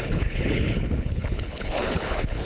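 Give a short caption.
Wind buffeting a GoPro's microphone during a downhill ski run, mixed with the hiss and scrape of skis carving on packed snow that swells with each turn.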